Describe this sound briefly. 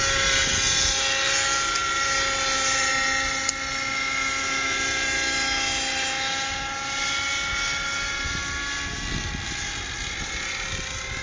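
X-Cell 90 radio-controlled model helicopter in flight: its .90-size two-stroke glow engine and rotors make a steady high whine. The pitch wavers and sweeps up and down a few times as the helicopter manoeuvres.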